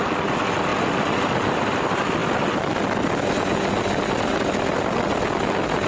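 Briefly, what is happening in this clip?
A lava fissure spattering.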